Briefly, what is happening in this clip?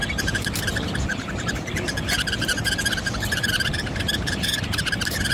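Budgerigar chick calling.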